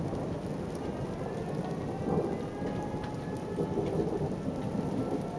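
Thunderstorm: rain falling steadily, with thunder rumbling low underneath and scattered drops ticking close by.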